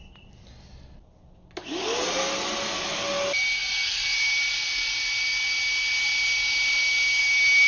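A shop vacuum switched on about two seconds in, its motor spinning up to a steady loud whine. About a second and a half later a thin high whistle joins as the hose nozzle sucks around the bare crankcase top of the motorcycle engine.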